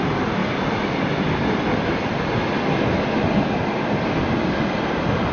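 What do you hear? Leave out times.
EP2K DC electric locomotive and express passenger coaches running past at speed, with a steady rolling noise of wheels on rail.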